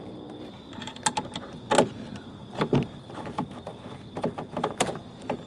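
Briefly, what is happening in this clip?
Irregular clicks and taps of a screwdriver and screws being worked into the mounting points of a car's dash cluster.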